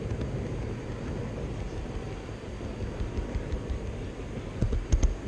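Model train wheels rolling on the rails, heard as a steady low rumble with irregular knocks, carried through the car to the camera riding on it. A few sharp clicks come about four and a half seconds in as the wheels cross the rail gaps of the turnouts.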